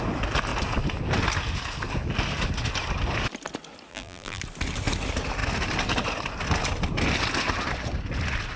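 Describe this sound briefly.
Mountain bike riding fast down a dirt and gravel trail: tyres rolling and crunching over the surface, the bike rattling and knocking over bumps, with wind buffeting the microphone.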